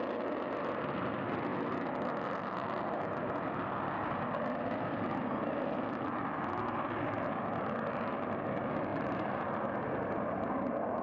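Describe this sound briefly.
Avro Vulcan's four Rolls-Royce Olympus turbojets running at power in a low flypast, a loud, steady jet roar.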